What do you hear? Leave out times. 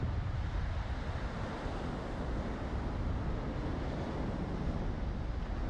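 Surf breaking and washing up a sandy beach, with wind buffeting the microphone as a heavy low rumble.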